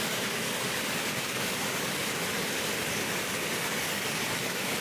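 Steady rush of water pouring through a concrete channel, cutting off abruptly near the end.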